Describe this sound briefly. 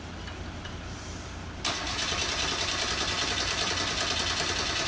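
Reliant Robin's small four-cylinder engine firing up.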